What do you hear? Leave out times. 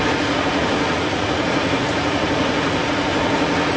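Weiler Matador SV metal lathe taking a 1 mm cut on the mandrel stock: a steady motor and gear hum with a held tone, under the hiss of the cutting.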